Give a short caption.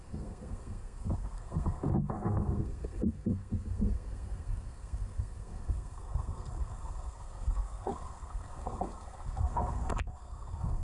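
Stream water flowing and gurgling, heard through an underwater camera: a muffled low rumble that swells unevenly.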